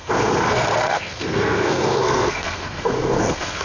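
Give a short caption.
A leopard and a honey badger fighting: repeated harsh growls, some rough and some with a rising pitch, as the leopard tries to hold the badger by its loose-skinned neck and the badger struggles.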